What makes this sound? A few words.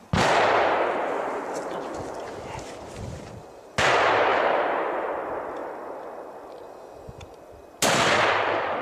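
gunshot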